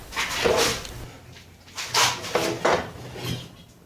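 A pine board being handled and set on a miter saw's table: a few short, faint knocks and scrapes in the second half, after a faint steady hum drops away a little over a second in.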